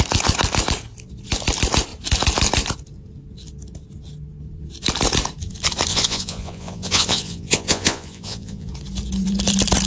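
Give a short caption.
Fingers tapping and rubbing the crinkly plastic wrappers of large ball lollipops, in short bursts of quick clicks with quiet pauses between.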